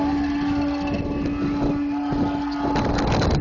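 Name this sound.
parade crowd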